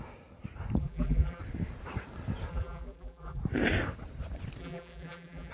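Dogs plunging and digging through deep snow, making irregular crunching thuds and scuffs, with a louder rushing burst about three and a half seconds in.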